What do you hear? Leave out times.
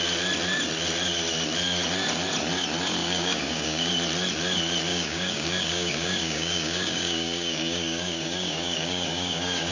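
Small engine of a Ching Yee CY80 mini cultivator running steadily under load as its six rotary tines dig and till weedy ground, the pitch wavering slightly as the load changes.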